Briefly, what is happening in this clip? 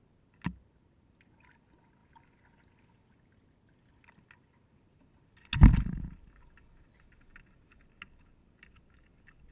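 Paddleboard moving on calm water.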